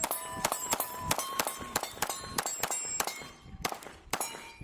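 Glock 43X 9mm pistol with a compensator firing a rapid string of shots, about three to four a second, each followed by steel targets ringing. A short pause about three and a half seconds in, then a few more shots.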